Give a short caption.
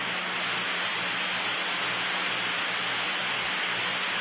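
Steady hiss of an open radio communications channel, with a low steady hum underneath and no voices.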